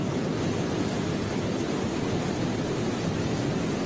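Muddy floodwater of a swollen river rushing past, a steady loud noise with no breaks.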